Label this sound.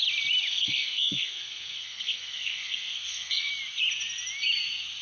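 nature ambience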